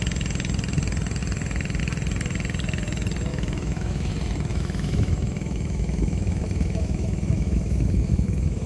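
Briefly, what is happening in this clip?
An engine running steadily in the background, a continuous low drone.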